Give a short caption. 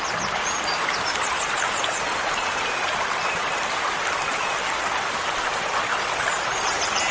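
Steady running water, an even rushing wash.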